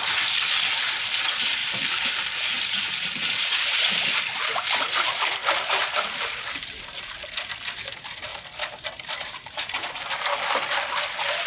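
A ladle stirring ice cubes through a stainless steel pot of iced fruit tea: liquid sloshing and trickling, then many quick clinks of ice against the metal over the second half.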